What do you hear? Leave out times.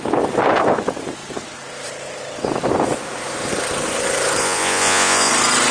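Bushfire burning through eucalypt bush: an uneven rushing noise with crackles, surging as wind buffets the microphone.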